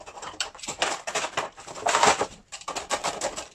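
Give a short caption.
Old lining and glue being scraped and picked off the metal ring of a lampshade frame with a hand tool.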